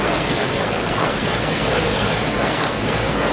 crowd int show movement walla murmur active whispers no steps nice smooth detailed sweetener
recorded with Sony PCM-D50, Tascam DAP1 DAT with AT835 stereo mic, or Zoom H2